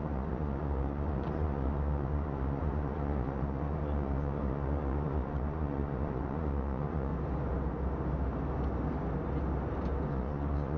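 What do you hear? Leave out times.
Steady cabin roar of an Airbus A320-232 in descent, heard from a window seat over the wing: its IAE V2500 turbofan engines running and the airflow past the fuselage.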